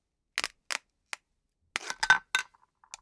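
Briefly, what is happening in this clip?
Velcro ripping apart as a knife cuts through toy plastic fruits and vegetables whose halves are held together by Velcro: a long series of short crackling tears with pauses between, with plastic pieces clicking as they are set down.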